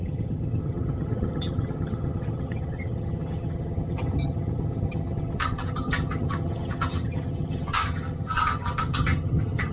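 A steady low machine hum, with irregular scuffs and clicks joining in about halfway through.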